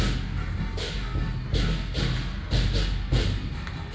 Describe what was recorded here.
Traditional temple festivals, Binaural recordings, Sony PCM D50 + Soundman OKM II, ( Sound and Taiwan - Taiwan SoundMap project / SoundMap20121115-8 )